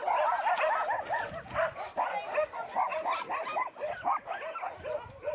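Dog yipping, a rapid run of short high calls, several a second.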